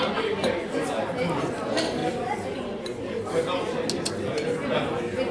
Royal Academy of Arts, Burlington House, Piccadilly, Mayfair, London, UK - Royal Academy of Arts Members cafe.
Royal Academy of Arts Members cafe. Recorded on a Zoom H2n.